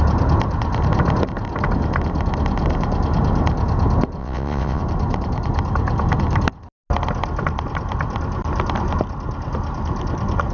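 Wind buffeting the microphone on a moving sailboat, a loud rumbling rush with a rapid ticking running through it. The sound breaks off for a moment about seven seconds in.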